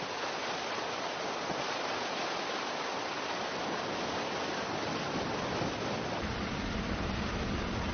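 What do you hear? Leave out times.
Steady rush of floodwater pouring across a road and spraying up from the wheels of a 4x4 driving through it, with a low rumble of the vehicle and wind on the microphone that changes a few times.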